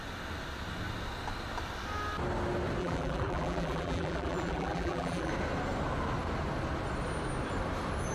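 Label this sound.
road traffic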